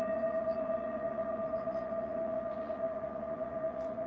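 The long ringing tail of a single struck bell-like chime, several tones sounding together and fading slowly, with a steady wobble in loudness.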